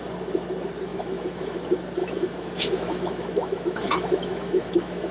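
Aquarium water trickling and bubbling in many small irregular drips, over a steady low hum from the fish-room equipment. A couple of sharp clicks about two and a half and three and a half seconds in.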